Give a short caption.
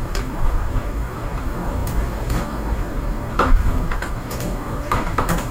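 Scattered, irregular clicks of a computer mouse and keyboard, over a low steady hum.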